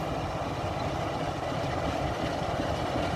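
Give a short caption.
Diesel-electric locomotive running as it hauls a train of tank wagons, its engine growing steadily louder as it draws near.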